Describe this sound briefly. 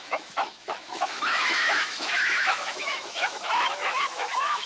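Gorillas calling.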